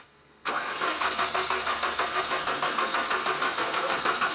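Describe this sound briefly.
Cold start of a mini tractor puller's diesel engine.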